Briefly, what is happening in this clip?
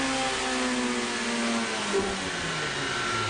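Toyota 4A-GE twin-cam four-cylinder with individual throttle bodies and short 3D-printed velocity stacks, running on a dyno.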